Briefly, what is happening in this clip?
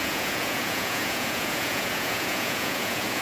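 Rain falling steadily: an even, unbroken hiss with no pauses or single drops standing out.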